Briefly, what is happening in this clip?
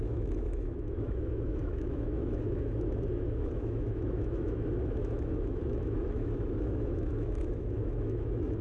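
Steady wind rush buffeting the microphone of a handlebar-mounted camera on a road bike riding at speed, mixed with the low hum of tyres rolling on asphalt.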